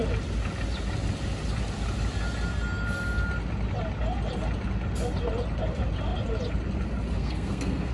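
Dump truck's diesel engine running steadily under load, driving the hydraulic hoist as the tipper bed rises to dump its load of soil. Voices come and go over it, and a single short beep sounds about two and a half seconds in.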